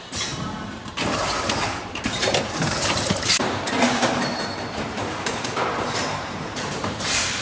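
Fully automatic servo bottle blow molding machine for 5 L and 10 L PET bottles running: clattering mechanical and pneumatic strokes, with short hisses of compressed air at intervals.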